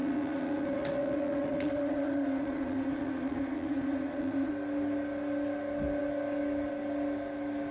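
Singing bowls ringing with two steady, sustained tones, one low and one higher, that hold without fading. Two light taps come about a second and a half and one and a half seconds in, and a soft low thump past the middle.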